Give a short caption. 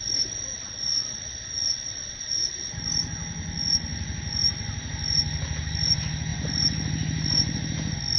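Insects calling in the rainforest.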